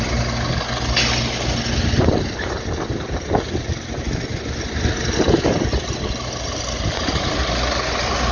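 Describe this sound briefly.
Large engine idling steadily.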